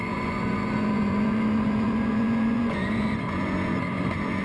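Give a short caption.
Dacia Duster No Limit hill-climb race car at full throttle on gravel, its engine note climbing and dropping again and again through gear changes and corners.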